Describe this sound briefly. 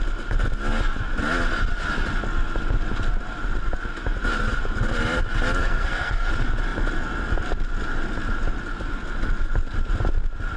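KTM dirt bike engine running hard and revving up and down while ridden over a rough dirt trail, picked up by a camera mounted on the bike, with frequent knocks from bumps.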